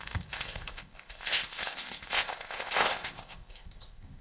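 Foil wrapper of a 2024 Topps Series 1 jumbo pack being torn open and crinkled by hand: a dense, crackling rustle that stops about three and a half seconds in.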